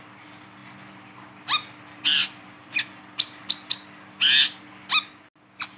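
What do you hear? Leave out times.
Male brown-throated sunbird, held in the hand, calling.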